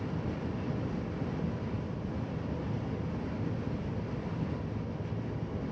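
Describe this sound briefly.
Passenger train running steadily at speed, heard from inside the driver's cab.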